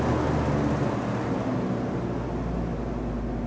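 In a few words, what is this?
fan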